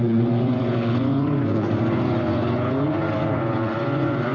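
Dirt-track race car engines revving hard, the pitch rising and falling repeatedly as the throttle is worked through the slides, over a steadier lower engine note.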